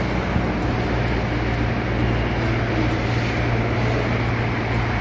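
Steady low mechanical hum under an even rushing noise, unchanging throughout.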